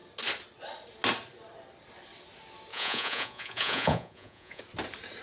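Kitchen handling noises on a glass-top stove: two sharp clicks about half a second and a second in, then two short rustling scrapes around two and a half to three and a half seconds in as the foil-covered frying pan is shifted.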